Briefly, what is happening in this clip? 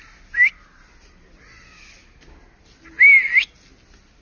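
Rose-ringed parakeet giving three short, high calls that sweep upward in pitch.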